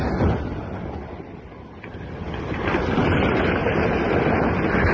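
A wind turbine rotor of three blades and a hub, dropped from a crane, crashing into the sea with a massive splash: a loud rush of churning water that swells again about halfway through, mixed with wind buffeting the microphone.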